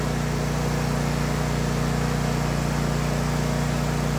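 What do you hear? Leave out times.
Troy-Bilt zero-turn mower's 24 hp Briggs & Stratton V-twin engine cranked by its electric starter on choke.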